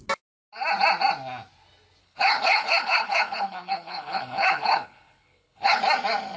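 A dog barking and howling in three bouts with short pauses between. Each bout is a fast run of wavering, pitched calls.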